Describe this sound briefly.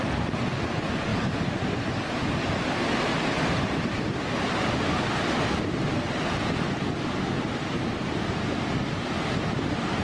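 Burney Falls waterfall: a steady, loud rush of falling water crashing onto rocks and into the pool below.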